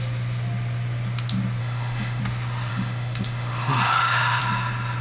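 A man yawns aloud, one long breathy exhale about three and a half seconds in that fades out over under two seconds, over a steady low hum with a few faint clicks before it.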